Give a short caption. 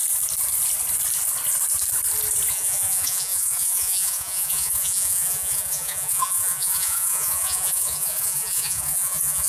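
Surmai (seer fish) slices shallow-frying in oil on a flat tawa: a faint steady sizzle with scattered small crackles.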